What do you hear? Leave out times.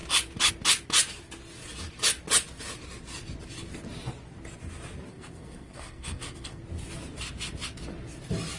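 Folded sandpaper rubbed by hand back and forth over a ball-jointed doll's pink leg core.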